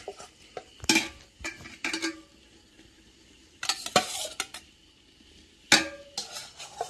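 A metal spoon scraping and knocking against an aluminium cooking pot as rice and chicken pieces are layered in. It comes in short clusters of clatter with quiet gaps between.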